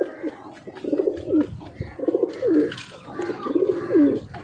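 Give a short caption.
Domestic pigeon cooing.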